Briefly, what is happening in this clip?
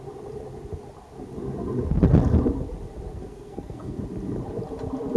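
Muffled underwater rumble of water moving around a submerged camera, with a steady low hum underneath.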